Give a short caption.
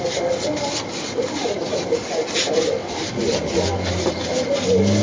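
Paintbrush strokes scrubbing raw linseed oil into the oak staves of a half wine barrel, a quick run of short scratchy rubbing strokes.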